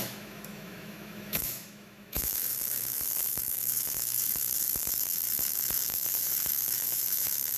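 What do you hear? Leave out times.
MIG (GMAW) welding arc on steel square tubing, run with 0.035 ER70S-6 wire.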